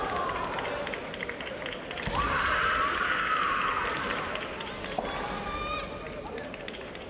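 Kendo fencers' kiai shouts, led by one long drawn-out yell that starts about two seconds in and lasts about two seconds, with shorter shouts around it and a single sharp knock about four and a half seconds in.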